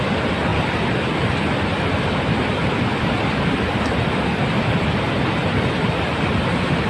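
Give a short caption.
Wet snow avalanche pouring down a stream gully: a steady rushing noise that holds even throughout.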